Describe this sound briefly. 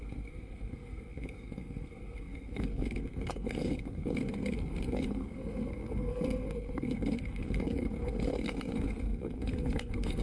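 Mountain bike rolling downhill on a dirt and gravel track, heard from the bike: a steady low rumble of tyres and wind on the microphone, with scattered sharp clicks and rattles from the bike over the bumps.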